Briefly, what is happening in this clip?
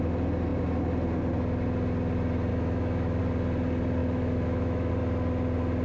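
Light training aircraft's piston engine and propeller running at constant power: a steady, unbroken drone with a fixed hum.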